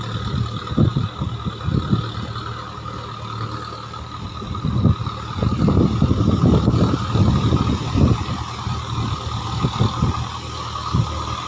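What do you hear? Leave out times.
Mahindra Arjun 4WD tractor's diesel engine running under load as it drives a rotavator through a flooded, muddy paddy field, with a steady high whine throughout.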